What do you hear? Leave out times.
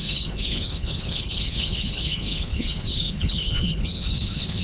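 A colony of baya weavers chattering, with many overlapping short chirps and trills, over a steady high-pitched insect drone.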